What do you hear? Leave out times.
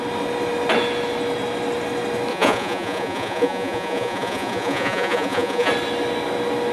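British Rail Class 92 electric locomotive standing with its onboard equipment running: a steady machine hum with one strong, constant tone.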